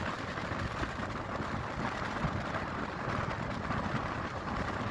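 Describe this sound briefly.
Steady rush of a passenger train running at high speed, heard from an open coach door: wheels running on the rails with wind buffeting the microphone.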